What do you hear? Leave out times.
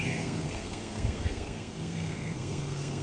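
Asiatic black bear growling low and steady in two long stretches with a short pause between, warning the other bears to back off. Faint bird or insect chirps sound in the background.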